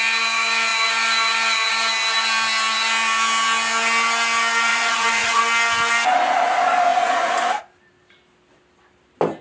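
Electric hand sander running steadily with a high whine while sanding an Osage orange walking stick. About six and a half seconds in its tone changes and it winds down and stops about a second later. A single sharp knock near the end.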